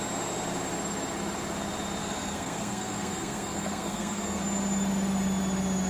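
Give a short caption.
Bush WMNSN612W washing machine's drum spinning up.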